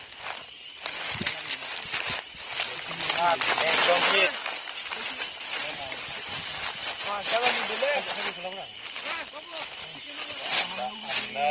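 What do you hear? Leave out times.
Thin plastic carrier bag full of snack packets rustling and crinkling as a hand opens it and handles it, with people talking at intervals.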